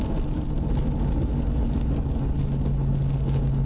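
A car driving: steady engine hum over a loud road rumble.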